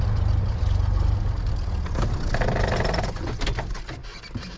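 A Cessna 172's four-cylinder piston engine idling, then shut down: the low engine rumble dies away over a few seconds as the propeller spins down and stops, heard inside the cockpit. A few light clicks follow near the end.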